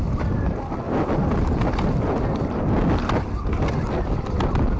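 Wind buffeting the camera microphone of a mountain bike at speed, over the rumble of its tyres rolling on a rocky dirt trail, with frequent short rattles and knocks from the bike.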